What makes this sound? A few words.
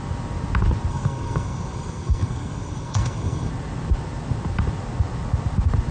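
computer keyboard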